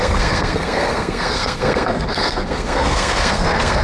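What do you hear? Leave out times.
Wind rushing over the microphone and tyres rolling on a dirt trail as a mountain bike descends at speed, with frequent sharp clicks and knocks from the bike rattling over rough ground.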